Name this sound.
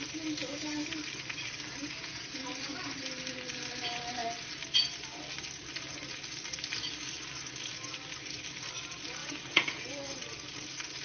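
frying meat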